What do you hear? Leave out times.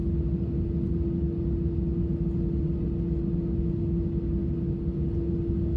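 Cabin noise of an Airbus A320-family airliner taxiing: a steady hum of the jet engines at idle, with a constant mid-pitched tone over a low rumble.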